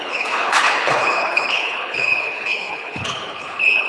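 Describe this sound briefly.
Badminton rally in a large hall.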